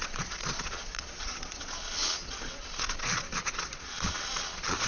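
Pen writing on paper: a run of short, irregular scratching strokes.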